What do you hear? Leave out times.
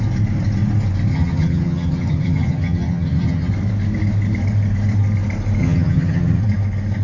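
1964 Chevelle SS's 283 cubic-inch small-block Chevrolet V8, fitted with the 350-horsepower Corvette camshaft (GM 3863151), idling steadily. The engine is freshly rebuilt, its cam just broken in and tuned.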